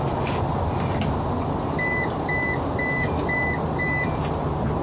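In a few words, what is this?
GPS beeper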